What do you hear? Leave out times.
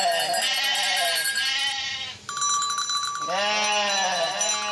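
Adult sheep bleating loudly in three runs of two or three wavering bleats.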